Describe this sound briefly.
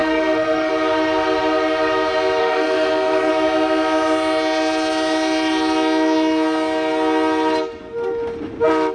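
MLW S-12 diesel switcher with its ALCO 539 engine rumbling.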